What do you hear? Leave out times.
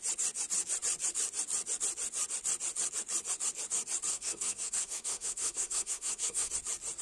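Silky Pocketboy 130 folding pull saw cutting through a thick branch.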